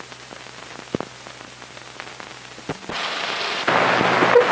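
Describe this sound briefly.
Steady hiss and faint crackle of an old film soundtrack with a faint low hum.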